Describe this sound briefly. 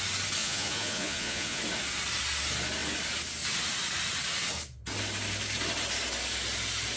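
Spray adhesive hissing out of a spray nozzle onto upholstery foam in five bursts.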